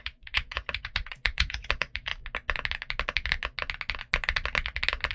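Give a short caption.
Typing on an INKC65 mechanical keyboard fitted with CIY Asura switches and Domikey Productivity keycaps. The keystrokes come fast and continuous for most of the time.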